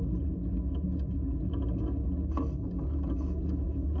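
Steam locomotive running gear rolling slowly over the rails, a steady low rumble with scattered clicks and clanks from wheels and rods, and two brief hisses, one in the middle and one near the end.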